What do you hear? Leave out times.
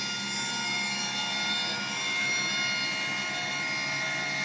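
Steady electrical hum with several fixed tones.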